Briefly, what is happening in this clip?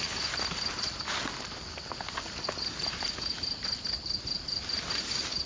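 Forest ambience: an insect trills steadily in a high, evenly pulsing tone, with scattered ticks.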